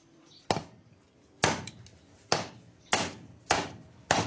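Seven sharp metal-on-metal blows, each ringing briefly, coming closer together toward the end: a tool being struck against the steel housing of a Hanabishi spin dryer motor to knock out the rivets that hold it together.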